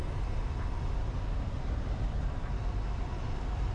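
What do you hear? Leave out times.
Semi-truck driving, heard from inside the cab: a steady low drone of engine and road noise that does not change.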